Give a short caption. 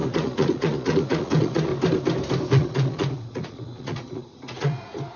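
CNY computerized embroidery machine stitching in a rapid, even rhythm, running smoothly on its newly replaced motor.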